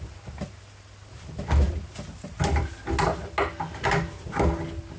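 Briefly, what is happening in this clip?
Irregular metallic clicks and knocks from a steel tie rod end puller being fitted and adjusted by hand on a wheel hub, its parts and threaded bolt clinking against the hub.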